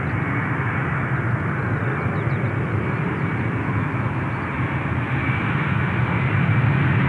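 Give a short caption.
Airbus A330-300 twin turbofan engines at takeoff power.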